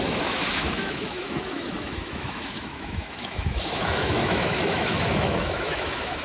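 Small sea waves breaking and washing against a rocky stone edge, with wind buffeting the microphone. The surf surges loudest right at the start and again about three and a half seconds in.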